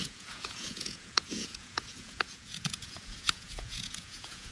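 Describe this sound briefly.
Scattered small clicks and crinkly rustling of things being handled.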